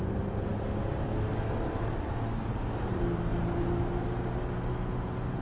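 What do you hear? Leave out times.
A car driving along a road, with steady engine and tyre noise.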